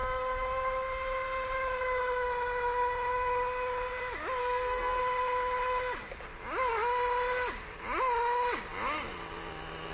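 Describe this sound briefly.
Two-stroke engine of a radio-controlled outrigger hydroplane racing boat, running at a steady high-pitched whine at speed.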